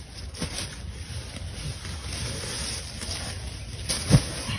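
Footsteps and rustling through brush and dry leaves, then one sharp thump about four seconds in as a dead wild turkey tom is set down onto the leaf litter.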